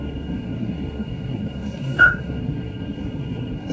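Steady low room hum, with one brief high-pitched chirp or squeak about two seconds in.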